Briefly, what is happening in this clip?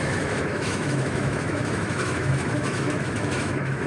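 Motor scooters and trucks running in slow street traffic, heard from the back of a moving scooter: a steady, dense engine and road noise.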